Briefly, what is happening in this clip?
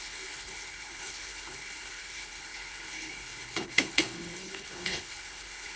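Ingredients sizzling steadily in a pan as they are sautéed until soft.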